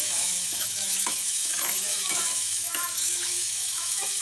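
Goat lung pieces frying in oil in a steel kadai, sizzling steadily while a metal spatula stirs and scrapes them. A few sharp clicks stand out, the loudest about a second in and just before the end.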